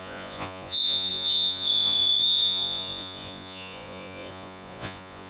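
A referee's pea whistle blown in one long, slightly warbling blast of about two seconds, starting about half a second in. A few faint knocks of a ball being played are heard around it.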